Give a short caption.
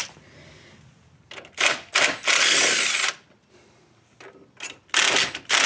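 Groups of sharp hammer or mallet blows on a wrench, breaking loose the 17 mm caliper bracket bolts on a 2004 Honda Civic's front brake.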